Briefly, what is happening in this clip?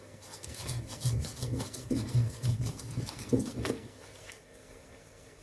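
A glue brush scraping in quick strokes over the rough leather midsole of a shoe as glue is spread on, in several bursts of brushing with short pauses between. A faint steady low hum runs underneath.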